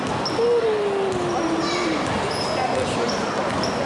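A basketball being dribbled on a hardwood gym floor, with sneakers giving several short, high squeaks, in a large echoing gym. About a second in, a drawn-out tone slides down in pitch.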